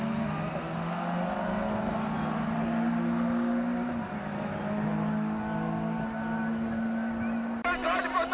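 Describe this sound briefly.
Several BMW 3 Series touring race cars running hard on a circuit, their engines at high revs. Later their notes rise and fall as the cars pass and change gear.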